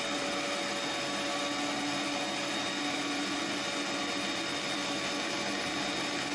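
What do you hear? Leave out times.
Electric stand mixer running steadily, its motor giving a constant whirring hum.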